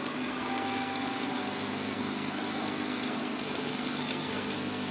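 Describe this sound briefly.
Packard Merlin V-12 of a P-51 Mustang running at low speed on the ground, a steady idle with the propeller turning.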